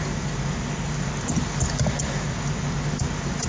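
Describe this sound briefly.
Irregular, unhurried keystrokes on a computer keyboard, single clicks with gaps between them, over a steady low hum.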